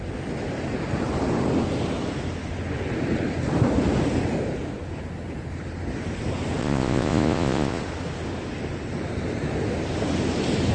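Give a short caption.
Small waves breaking and washing up on a sandy beach.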